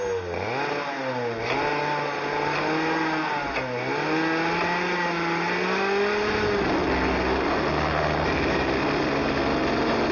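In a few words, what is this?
kart engine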